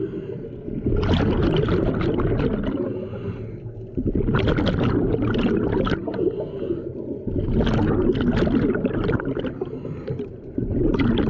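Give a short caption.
Scuba diver breathing through an open-circuit regulator underwater.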